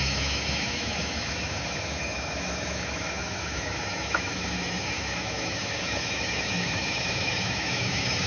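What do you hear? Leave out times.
Steam locomotive sound on a model railway, mostly a steady hiss of steam.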